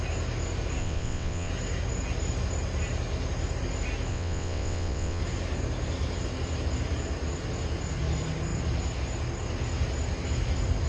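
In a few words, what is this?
cricket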